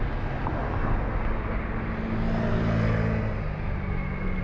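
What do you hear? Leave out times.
Street traffic: several motor vehicles pass one after another, their engine note rising and falling, over a steady low rumble.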